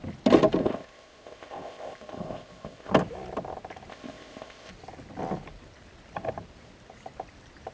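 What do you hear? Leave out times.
Handling sounds of fishing from a plastic kayak: a fishing reel being cranked in short stretches, with rustling and several sharp knocks on the kayak.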